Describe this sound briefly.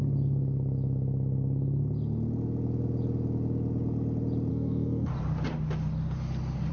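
Nissan Silvia S13's SR20DET turbocharged four-cylinder settling into a fast idle just after catching.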